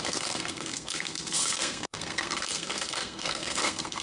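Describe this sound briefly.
Cardboard trading cards being shuffled and slid against one another in the hands: an irregular run of dry rustling and scraping strokes.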